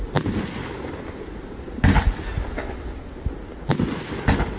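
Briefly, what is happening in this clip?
A Danger Doll Fireworks Sky Monster 10-shot firework cake firing its shots one after another.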